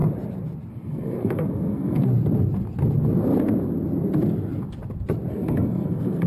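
Skateboard wheels rumbling as the board rolls back and forth across a small skatepark ramp, swelling and fading with each pass, with scattered light clacks from the board.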